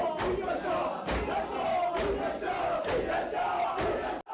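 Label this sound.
chanting crowd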